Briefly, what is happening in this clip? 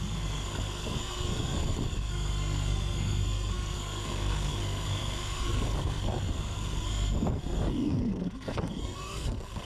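WLtoys V913 RC helicopter's electric motor and rotor whining steadily with wind buffeting, heard from its onboard camera.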